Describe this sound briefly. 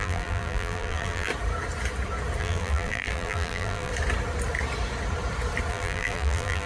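Belgian Groenendael shepherd dog chewing a raw chicken frame.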